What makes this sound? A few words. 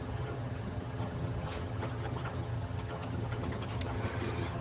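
pen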